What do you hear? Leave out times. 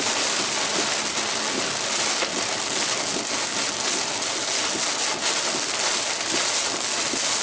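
Heavy, wind-driven rain pelting a moving car's windshield and body, heard from inside the cabin as a loud, steady, dense hiss.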